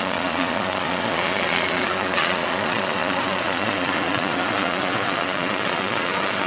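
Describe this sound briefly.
Case IH Puma 180 tractor's diesel engine running steadily under load, pulling a front-mounted crop roller and a Great Plains no-till grain drill through a standing cover crop.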